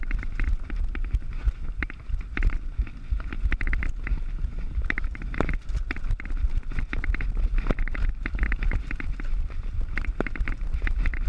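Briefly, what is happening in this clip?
Mountain bike running fast down a dirt and gravel trail: a steady rumble of wind on the microphone under constant rattling and clatter from the tyres on the rough surface and the bike's parts.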